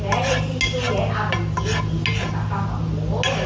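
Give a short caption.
A pot and utensil scraping thick risotto out into a ceramic bowl, with three sharp clinks of metal against the pot or bowl, over a steady low hum.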